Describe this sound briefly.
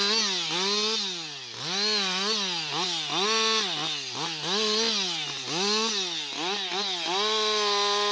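Husqvarna 560XP two-stroke chainsaw running hard and cutting wood.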